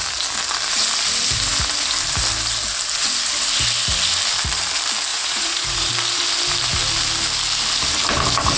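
Cajun-spiced chicken breasts sizzling steadily as they fry in oil and butter in a nonstick pan, with scattered clicks of tongs against the pan as the pieces are turned, more of them near the end.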